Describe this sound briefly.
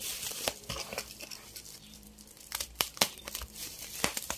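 Plastic parcel wrapping and bubble wrap crinkling and tearing as it is handled and cut open, with irregular sharp crackles and rips.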